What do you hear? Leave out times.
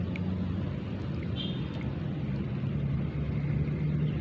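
A small engine running steadily, a low drone that wavers slightly in pitch.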